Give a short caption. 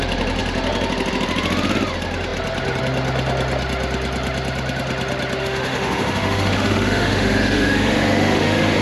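Honda XRV750 Africa Twin's 750 cc V-twin engine running for a stationary noise test.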